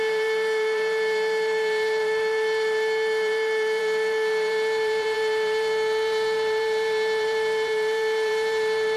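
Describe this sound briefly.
E57 electric motor siren (400 V three-phase) starting up.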